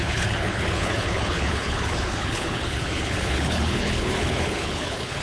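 Street traffic noise: a steady low rumble of passing road vehicles.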